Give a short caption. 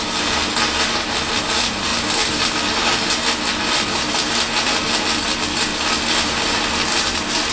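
Stick-welding arc from a 4 mm basic-coated UONI-13/55 electrode run at full current, about 200 A: a steady, unbroken crackling hiss with a few sharper pops. The arc is burning smoothly and stably.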